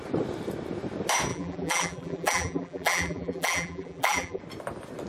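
A hammer strikes the heads of steel bolts threaded partway into a rusted front hub and bearing assembly, to drive it out of a Chevy K2500's steering knuckle. After a light knock at the start come six evenly spaced blows about 0.6 s apart, from about a second in, each with a brief metallic ring.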